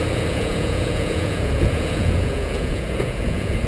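Ford F-250's V10 engine idling steadily, a low rumble heard from outside the truck.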